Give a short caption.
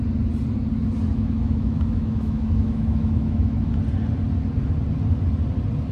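Steady low machine hum and rumble, one unchanging droning tone over a deeper rumble, with no speech.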